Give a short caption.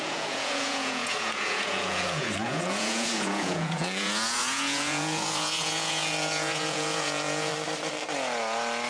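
Hill-climb race car engines revving hard through tight corners, the pitch climbing and dropping with each gear change and throttle lift, with tyre squeal as the cars slide. The sound jumps abruptly between cars several times.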